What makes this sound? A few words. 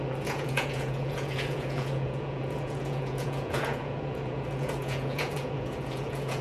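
packaging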